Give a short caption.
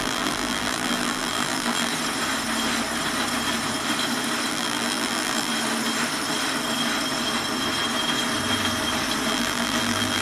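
Metal lathe taking a turning cut on a thick steel bar, the cutting tool stripping off the bar's outer skin. The machining noise is steady throughout, with a high whine held above it.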